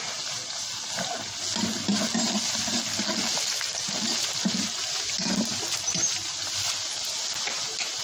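Food sizzling as it fries in an iron kadai, with a metal ladle stirring and scraping against the pan; sharp clinks and knocks of the ladle come from about a second in until near the end.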